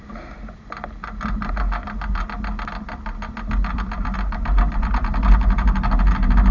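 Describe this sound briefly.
Bicycle riding noise: a steady low rumble.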